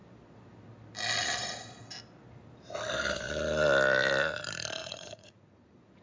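A woman burping: a short, rough burst about half a second in, then one long burp from about two and a half seconds in that wavers in pitch and lasts about two seconds. The long burp is the loudest sound.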